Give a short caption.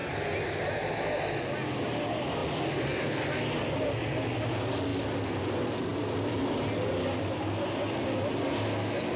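A pack of Sportsman dirt late models with 602 crate V8 engines racing together, a loud, steady, unbroken engine drone from the whole field.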